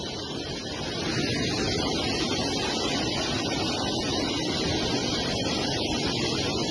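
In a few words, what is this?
engine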